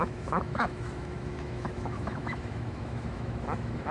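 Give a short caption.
Young ducks quacking.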